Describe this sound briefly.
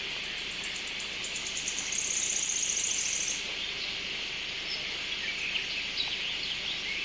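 A chorus of wild birds singing and calling.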